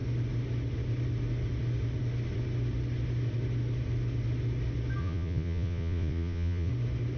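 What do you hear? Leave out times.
Farm machine's engine running steadily with a low drone.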